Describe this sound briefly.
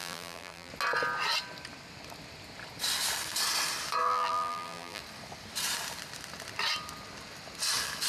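Pork ribs simmering in a steaming wok of water over a wood fire: a steady, faint bubbling hiss.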